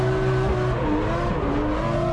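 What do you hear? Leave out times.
Car engine heard from inside the cabin while the car is drifted.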